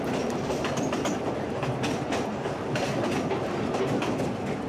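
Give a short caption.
Two-foot narrow-gauge passenger train rolling along, heard from aboard an open car: a steady rumble of wheels on rails with clicks over the rail joints.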